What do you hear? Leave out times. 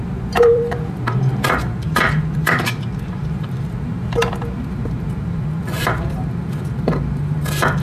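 Knife knocking on a cutting board during food preparation.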